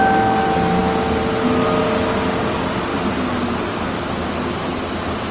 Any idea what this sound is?
Soundscapes > Urban
aeolian harp 20250906 1614
Part of my "Aeolian Harp" pack. An interior domestic soundscape, with an aeolian harp playing in the wind. The aeolian harp sits in a windowsill with the breeze coming in through the window. The aeolian harp is a prototype that I have made. It's constructed of maple plywood and mahogany, and has nylon strings tuned in unison to G3. This has been edited, with various cuts crossfaded due to wind noise that I had not accounted for. Featuring:
wind in trees outside, rustling bushes and leaves
sounds of human activity inside and outside, including shuffling of drawing pencils in a case
metallic chimes being rattled inside
a dog walker, barking dog, pedestrians passing engaged in conversation
a far-off siren
passing cars
Recorder: Sony PCM-D50, 90-degree mic pattern, no wind sleeve.
aeolian, aeolian-harp, wind-harp